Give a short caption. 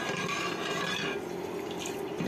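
Metal ladle stirring water in a metal pot to dissolve sugar, with soft scrapes and light clinks against the pot's side and bottom.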